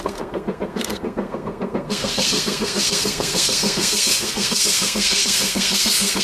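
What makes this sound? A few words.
steam locomotive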